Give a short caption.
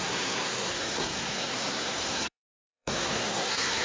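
Steady, even rushing noise of a factory floor, with no distinct machine strokes or rhythm.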